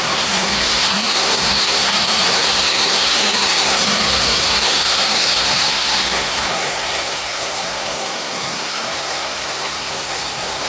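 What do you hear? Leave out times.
TOMIX N-gauge model trains running on the layout track.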